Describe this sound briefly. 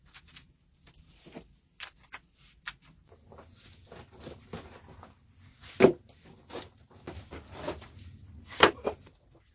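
Rock being struck over and over.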